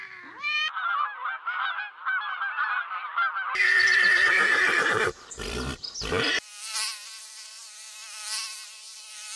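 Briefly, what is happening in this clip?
A run of short animal sound clips cut one after another, starting with a kitten's brief meow. Varied calls and noises follow.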